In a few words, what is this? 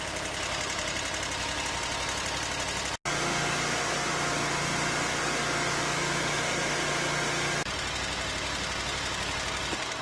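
mower engine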